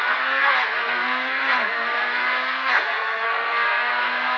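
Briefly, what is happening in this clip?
Proton Satria S2000 rally car's two-litre four-cylinder engine heard from inside the cabin, accelerating hard through the gears. The pitch climbs and falls back at each upshift, about four shifts in quick succession.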